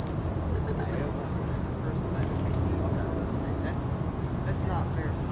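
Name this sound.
cricket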